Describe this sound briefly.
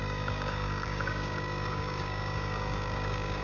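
Nespresso capsule machine's pump buzzing steadily while it brews coffee into a cup.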